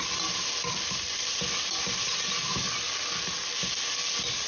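Chopped onions and tomato paste sizzling in oil in a stainless steel pot, with a metal spoon stirring and scraping against the pot in irregular clinks.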